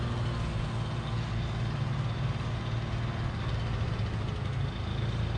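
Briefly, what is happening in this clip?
Parrot Bebop 2 quadcopter's motors and propellers humming steadily in flight, a droning tone with a higher whine above it that drifts a little in pitch.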